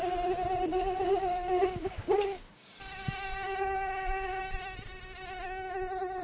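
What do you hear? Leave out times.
Mosquito whine.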